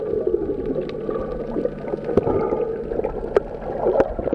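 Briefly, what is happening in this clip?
Sea water and wind noise at the surface beside a small boat.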